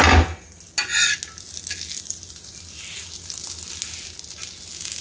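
A stuffed chapathi flipped over with a steel spatula on a hot tawa: a sharp knock at the start and a smaller one about a second in, then a steady faint sizzle of butter and oil frying on low flame.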